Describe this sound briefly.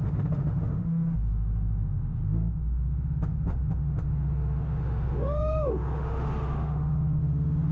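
A 2013 Scion FR-S's flat-four engine and single-exit exhaust, heard from inside the cabin, droning as the revs rise and fall.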